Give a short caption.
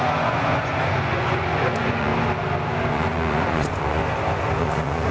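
Drag race Camaro's engine idling loudly and steadily, with a slightly uneven, wavering beat.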